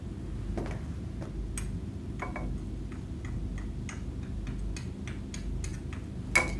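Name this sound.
stirring rod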